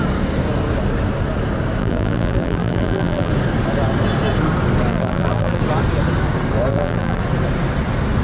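Street traffic running steadily past, with cars, a minibus and motorbikes, mixed with indistinct voices from a crowd.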